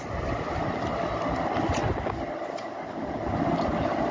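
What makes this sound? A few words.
background hum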